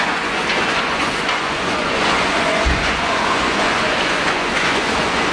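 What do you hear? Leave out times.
Ice hockey players skating a drill: skate blades scraping the ice.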